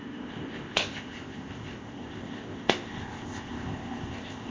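Two sharp clicks, about a second and about three seconds in, from handling a plastic DVD box set, over a steady low hum.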